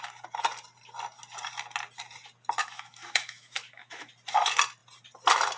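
Small brass cuckoo clock movement and loose metal parts clicking, rattling and scraping irregularly against a clear plastic container as they are handled, with a low steady hum underneath.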